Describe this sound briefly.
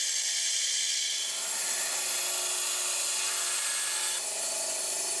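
Small benchtop bandsaw cutting through a thin aluminium sheet.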